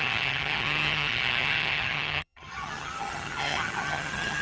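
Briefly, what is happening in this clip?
Emergency vehicle siren on a slow wail: each cycle rises quickly.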